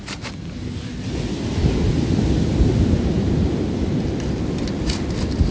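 Canister gas stove burning under a pot, a steady low rushing noise that grows louder about two seconds in, with a few light clicks near the start and near the end.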